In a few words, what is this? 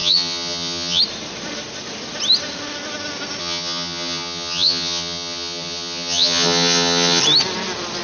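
insect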